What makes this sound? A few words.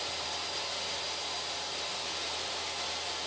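table saw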